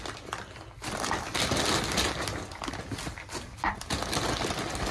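Plastic bag crinkling as shredded cabbage coleslaw mix is shaken out of it into a bowl, with an irregular rustle of the falling slaw. A single sharp tap about four seconds in is the loudest moment.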